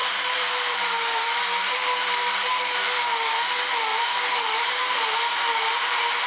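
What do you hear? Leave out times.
Harbor Freight dual-action (DA) sander running steadily against a primed fibreglass board: a steady whine over a hiss, the pitch dipping slightly now and then as it is pressed into the work.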